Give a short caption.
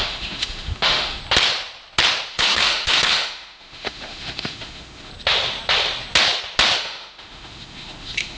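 Semi-automatic pistol fired in quick pairs and short strings of shots.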